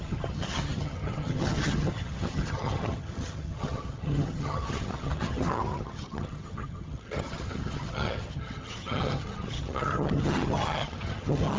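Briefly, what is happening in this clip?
Skis plowing through deep powder snow, with a rushing, uneven noise that swells and dips as turns are linked and wind buffets the camera microphone.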